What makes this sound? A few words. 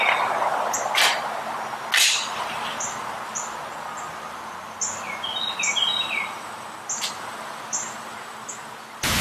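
rifle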